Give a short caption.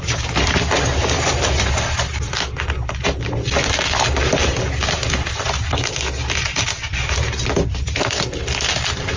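Blocks of gym chalk being crushed and crumbled by hand: a continuous dense crunching, thick with sharp cracks and snaps as the blocks break apart into chunks and powder.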